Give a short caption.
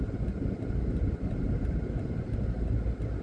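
A car driving along a street, with a steady engine and road rumble.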